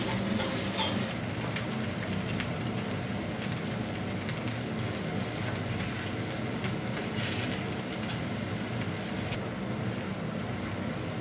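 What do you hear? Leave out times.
Takoyaki batter and chopped cabbage sizzling on a hot takoyaki plate over a gas burner.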